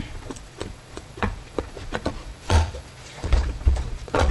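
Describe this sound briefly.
Knocks and heavy thumps of cast-aluminium Yamaha Banshee crankcase halves being pried apart, the top case lifted off and set down on a workbench.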